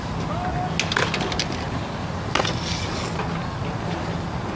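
Sharp knocks of a softball striking, two close together about half a second in and one more about a second and a half later, over a steady faint outdoor background.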